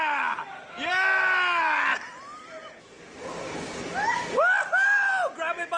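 Men's voices whooping and yelling in three long, drawn-out calls, with short choppy bursts like laughter near the end.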